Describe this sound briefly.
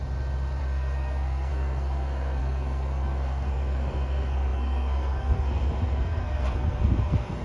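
Kubota BX compact tractor's three-cylinder diesel engine running steadily.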